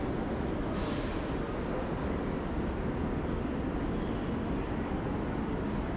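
New York City subway train running, a steady loud rumble with a brief hiss about a second in.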